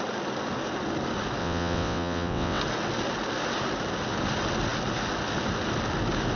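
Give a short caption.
Inside the cabin of a 1998 Toyota 4Runner driving on wet road in the rain: a steady hiss of tyres and rain, broken by a few scattered short clicks and rattles.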